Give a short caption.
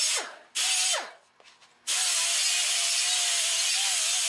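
Small air-powered angle grinder with a 2-inch Roloc 36-grit disc grinding the cut edge of a steel quarter panel, cleaning off slag to prepare the edge for welding. It runs in about five on-off bursts.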